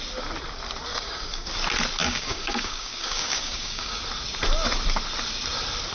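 Electric mountain bike riding down a wet, leaf-covered dirt trail: a steady noise of tyres rolling over mud and leaves, with the bike rattling and several sharp knocks over bumps, the loudest around one and a half and four and a half seconds in and again near the end.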